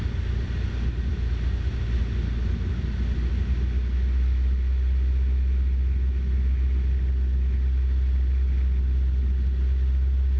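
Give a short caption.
Cessna 152's four-cylinder Lycoming O-235 engine and propeller in flight, heard inside the cabin as a loud, steady low drone.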